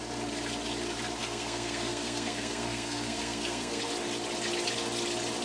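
Honing oil pouring and splashing from a CNC cylinder hone's coolant nozzle onto the engine block, over the machine's steady motor hum, as the six-stone hone head feeds its stones out to the bore diameter. A low part of the hum drops out about three and a half seconds in.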